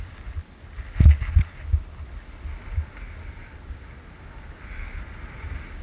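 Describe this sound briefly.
A snowboard riding through deep powder snow, heard through a body-mounted action camera.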